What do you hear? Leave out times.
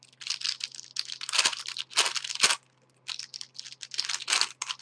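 Witeden 3x3x9 cuboid puzzle's plastic layers clicking and clacking as they are turned quickly by hand, in bursts of rapid turns broken by short pauses.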